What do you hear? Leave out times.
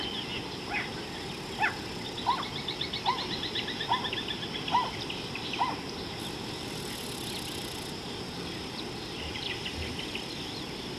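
Birds calling with many short chirps and notes over a steady high insect drone.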